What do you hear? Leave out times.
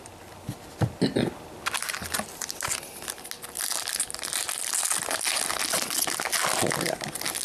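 Foil wrapper of a Pokémon trading card booster pack crinkling and tearing as it is pulled open by hand.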